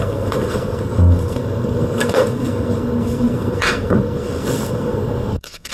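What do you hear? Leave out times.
Aluminium bento box being handled.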